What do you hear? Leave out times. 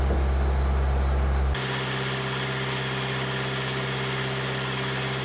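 Wood-Mizer band sawmill's engine running steadily.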